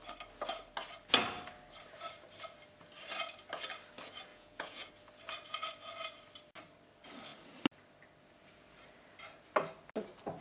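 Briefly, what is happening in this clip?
A utensil scraping and knocking in a frying pan, with the pan clattering on a gas hob, as pasta is stirred and tossed.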